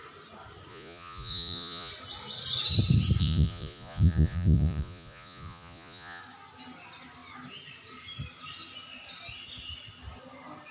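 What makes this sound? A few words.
bird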